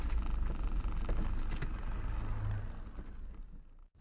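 Steady low rumble of a car's engine and road noise heard inside the cabin, with a few faint clicks, fading out near the end.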